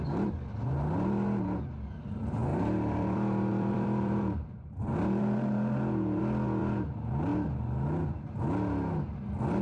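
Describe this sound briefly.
Monster truck engine revving hard in repeated throttle bursts, its pitch climbing and falling over and over with brief lifts off the throttle, heard from inside the cab.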